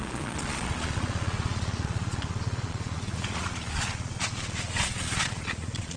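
An engine running steadily in the background, a low rumble with a fast even pulse, with scattered light clicks and rustles over it.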